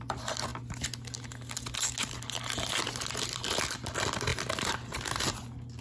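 Foil trading-card pack wrapper being torn open and crinkled by hand: a dense run of crackles that stops about five and a half seconds in.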